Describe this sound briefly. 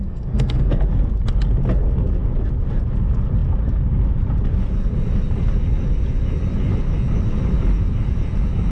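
Steady wind rumble on the microphone.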